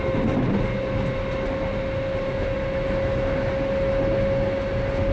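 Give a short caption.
Inside a British Rail Class 319 electric multiple unit under way: wheels rumbling steadily on the track, with a whine from the DC traction motors and GTO thyristor control rising slowly in pitch as the train gathers speed. A few knocks come through the floor.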